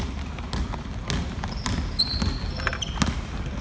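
Basketball bouncing as it is dribbled on a hardwood court, with sharp knocks every half second or so. From about two seconds in, short high squeaks of sneakers on the floor join in.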